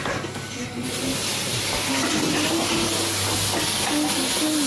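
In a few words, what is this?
water tap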